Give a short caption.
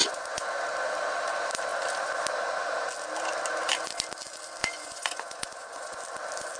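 Long green chili peppers sizzling steadily in oil in a frying pan, as they are salt-fried, with a few light clicks and taps of kitchen utensils.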